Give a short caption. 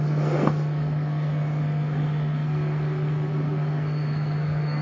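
A cardboard product box being handled.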